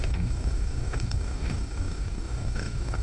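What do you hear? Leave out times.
A steady low hum with a scattered handful of faint computer keyboard keystrokes, some in quick pairs, as code is typed.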